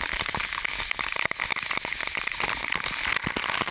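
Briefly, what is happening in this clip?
Waterfall water pouring straight onto a waterproof camera: a dense, steady patter and crackle of water drumming on the housing, over the rush of the falls.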